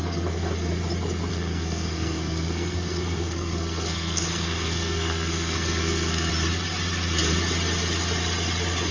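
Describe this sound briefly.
Heavy-equipment diesel engine running steadily.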